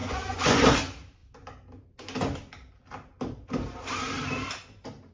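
Power drill/driver turning screws on a cabinet drawer-slide rail: two short runs of the motor about three seconds apart, with a few knocks of handling in between.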